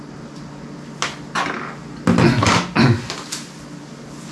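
Handling noises on a table as a smartphone is set down: a few light clicks, then a cluster of heavier knocks and thuds about two to three seconds in, over a faint steady hum.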